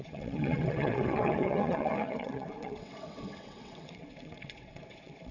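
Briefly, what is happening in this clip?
Scuba diver breathing through a regulator underwater.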